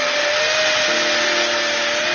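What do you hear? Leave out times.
Electric angle grinder running with a steady whine as its abrasive disc grinds rust and old paint off a steel motorcycle side stand. The pitch wavers slightly as the stand is pressed against the disc.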